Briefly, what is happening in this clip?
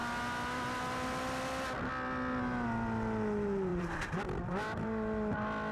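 Ferrari 458 Speciale's 4.5-litre naturally aspirated V8 at full throttle on track, heard through its seven-speed dual-clutch gearbox. The revs climb and drop sharply at each upshift.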